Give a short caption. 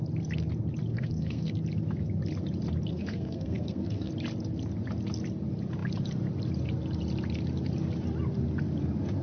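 Water pouring and trickling on a flooded concrete floor around a potted bonsai, with splashes as a hand flicks water over the tree.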